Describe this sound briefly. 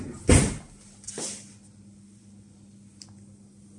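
Kitchen knife cutting a sheet of puff pastry into quarters on baking paper.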